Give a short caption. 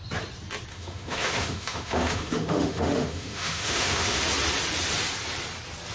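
Clear plastic wrapping crinkling and rustling as it is pulled up off a steel rolling tool cabinet.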